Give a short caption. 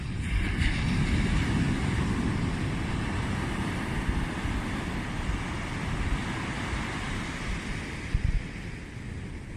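Small waves breaking and washing up a sandy beach.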